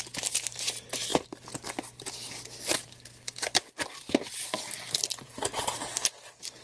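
Clear plastic comic packaging crinkling and rustling as it is handled, with irregular small crackles and taps.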